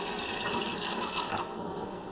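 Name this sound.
water tap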